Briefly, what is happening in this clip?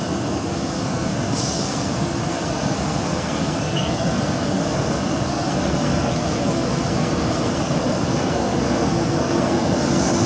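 Sydney CityRail C-set double-deck electric train running along the platform, its wheel and motor noise growing steadily louder.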